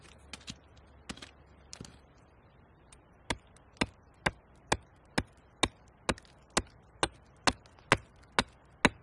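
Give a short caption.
Hatchet hewing a split wooden blank held upright on a log, roughing out a spatula.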